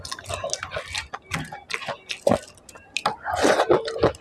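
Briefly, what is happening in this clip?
Close-up eating of dahi puri: a run of wet clicks and squelches as a yogurt-covered puri is picked up with the fingers.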